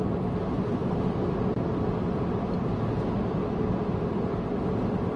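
Steady low rumble inside a car's cabin with the engine running.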